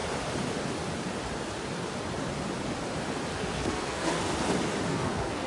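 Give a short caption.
Surf breaking and washing over shoreline rocks.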